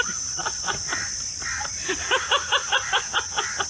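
Crickets chirring steadily, and about two seconds in a person laughing in a rapid run of short repeated notes, about five a second.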